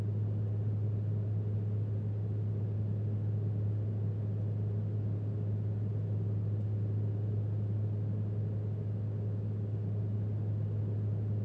neoscenes: at 6000 meters, overflight
2 December 2011, 15:37